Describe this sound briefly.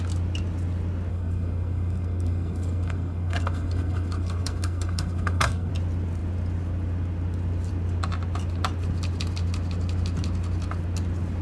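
Small scattered clicks and ticks of a precision screwdriver and the plastic shell of a Logitech G604 mouse as its screws are driven back in and the mouse is handled.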